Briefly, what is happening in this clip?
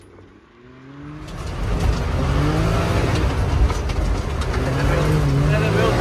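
Can-Am Maverick side-by-side's V-twin engine.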